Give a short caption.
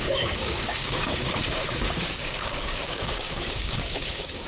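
Liquid whey gushing steadily from a hose and splashing into a pig feed trough.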